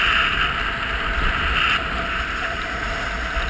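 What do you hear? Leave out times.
Sliding down a firm, hard-packed groomed snow slope: a steady hiss and scrape of the gliding surface on the snow.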